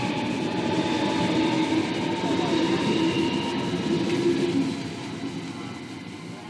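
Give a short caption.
Sydney Trains Waratah double-deck electric train departing and running past close by, with its traction motor whine rising in pitch as it accelerates, along with wheel and rail noise.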